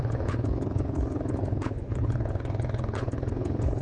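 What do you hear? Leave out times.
Go-kart engine heard from an onboard camera, running under load as the kart drives round the track.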